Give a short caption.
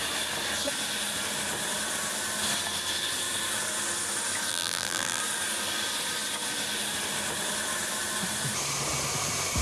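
Vertical band saw running and cutting wooden planks: a loud, steady noise of the blade through the wood with motor hum underneath.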